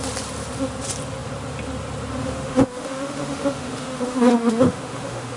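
Honey bees buzzing around an open hive: a steady hum, with single bees flying close past now and then. Two sharp knocks break in, about two and a half seconds in and again about four and a half seconds in.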